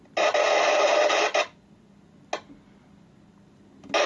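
Team Euro 3004UK FM CB radio's speaker giving a burst of static hiss lasting about a second while scanning through the channels, followed by a single sharp click, then a brief burst of hiss near the end.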